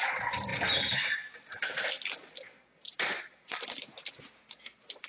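Foil wrapper of a 14-15 Trilogy hockey card pack being torn open and crinkled, with a dense crinkle in about the first second. Then the cards are slid out and handled, in short scattered rustles and clicks.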